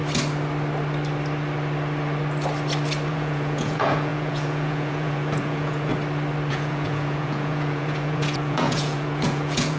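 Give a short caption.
Darkroom trays and sink. First a steady low hum with scattered clicks and small splashes as a print is handled with tongs in the chemical trays.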